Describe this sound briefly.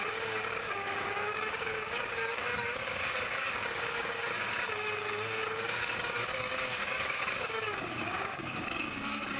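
Kart cross 600's 600 cc motorcycle engine at racing revs, heard from the cockpit, its pitch rising and falling continuously as it is driven hard.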